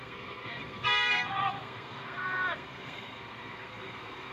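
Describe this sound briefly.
Heavy diesel forklift engines running steadily while lifting and carrying a large power transformer.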